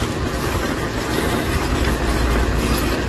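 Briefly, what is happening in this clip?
Steady rolling noise of a bicycle being ridden along.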